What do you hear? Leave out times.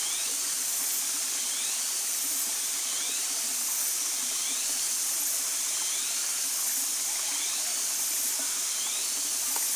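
Steady rush of water over the rocks of a shallow stream.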